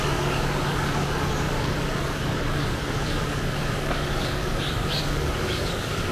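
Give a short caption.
Street traffic.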